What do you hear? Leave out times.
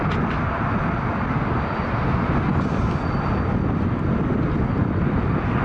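Steady, loud outdoor vehicle rumble with no distinct events standing out.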